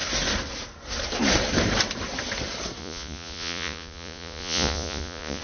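Paper notebooks and cardboard rustling, sliding and knocking as they are shuffled through by hand in a dumpster, with many small scattered crackles over a steady low rumble.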